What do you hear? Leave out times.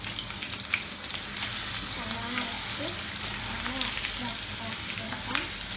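Garlic paste, curry leaves and fenugreek seeds sizzling and crackling in hot coconut oil in a nonstick pan, with a spatula stirring them.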